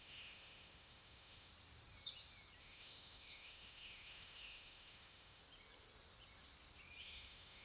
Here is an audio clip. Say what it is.
Soundscapes > Nature
orthoptères Field 2
Orthoptera - crickets, cicadas, grillons... - singing in a glade, 8PM, june 2025, Bourgogne. Birds in the background.
birds, bourgogne, cicadas, crickets, field-recording, insects, nature, Orthoptera, summer